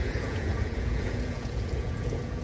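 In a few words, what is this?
crossing barrier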